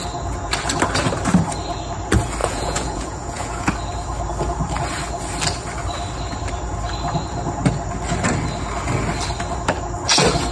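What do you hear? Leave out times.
Crickets chirring steadily, with scattered light knocks and scuffs from work on the pool steps.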